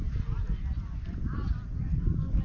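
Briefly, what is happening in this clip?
Voices of players and spectators calling out faintly across a baseball field, over a constant low rumble.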